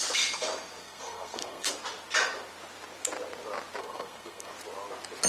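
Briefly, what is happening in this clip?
Steel lock pick raking in the keyway of an old 5-pin Lips padlock.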